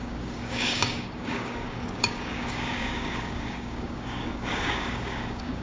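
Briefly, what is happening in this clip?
Eating at the table: metal chopsticks and a spoon clinking against ceramic bowls.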